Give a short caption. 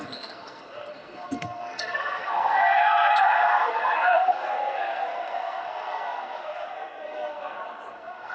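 Dodgeballs bouncing and smacking on a hardwood gym floor, a handful of sharp thuds scattered through.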